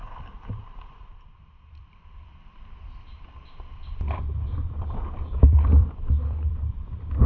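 Plastic tarp rustling and crinkling, with low rumbling knocks of the camera being handled, as a person settles down on the tarp. It starts about halfway through and is loudest near the end.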